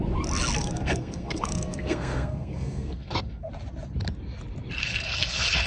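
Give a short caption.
Spinning reel being cranked while a fish is fought on a bent rod.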